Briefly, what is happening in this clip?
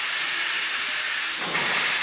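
Curds and whey churning in a rectangular cheese vat as its mechanical stirrer moves through them.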